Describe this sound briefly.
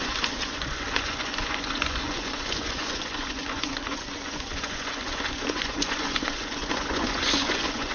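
Mountain bike rolling along a forest road.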